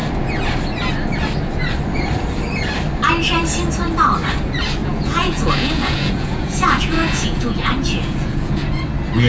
Yangpu District, Shanfhai - Line 8 (Shanghai Metro)
from Jiangpu Road station to Hongkou Football Stadium station, erhu, Binaural recording, Zoom H6+ Soundman OKM II
3 December 2013, ~13:00